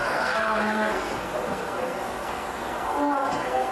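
A long draw on a Genesis-style rebuildable-atomizer e-cigarette: a soft, steady hiss of breath through the device, broken by two brief low hums, one about a second in and one near the end, as the exhale of vapour begins.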